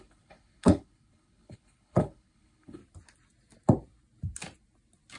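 A cat grappling and kicking at a pile of clothes on a carpeted floor, making a string of irregular dull thumps and knocks. The loudest come a little over half a second in and again about three and a half seconds in. A brief steady room hiss at the start cuts off abruptly.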